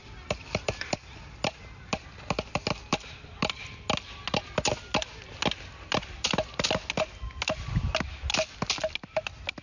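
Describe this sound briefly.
Wooden sticks knocked and tapped together in a loose, irregular rhythm of sharp clacks, several at once, some hits ringing briefly.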